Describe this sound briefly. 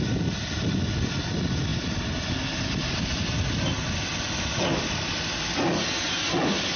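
LMS Ivatt Class 2 2-6-0 steam locomotive hissing steam from its cylinders.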